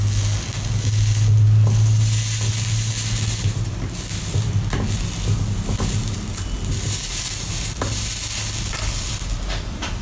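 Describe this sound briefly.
Soldering iron sizzling on fluxed copper foil as solder is tinned along the edge of a stained glass lampshade, in several hissing spells.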